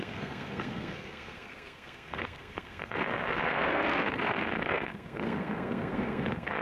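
Wind buffeting the camera microphone in flight under a paraglider: a gusting rush of air that swells to its loudest about halfway through, then eases and surges again.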